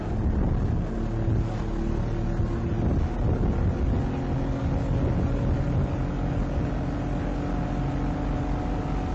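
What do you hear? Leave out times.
RNLI inflatable inshore lifeboat's outboard engines running at speed, a steady engine note over rushing wind on the microphone and water against the hull.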